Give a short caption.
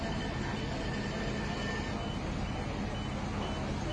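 Fire truck engine running steadily at the fire scene, with a steady run of short, high, evenly spaced beeps throughout.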